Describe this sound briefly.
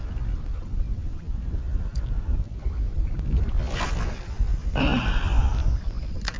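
Steady low wind rumble on the camera microphone over a kayak on choppy shallow water.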